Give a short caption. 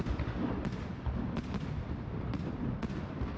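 A Pirotecnia Martí castillo, an aerial firework display, with shells bursting in quick succession.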